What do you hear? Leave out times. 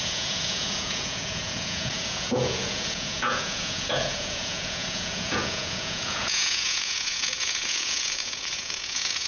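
Bacon-wrapped crow meat and crow legs sizzling on a hot gas grill.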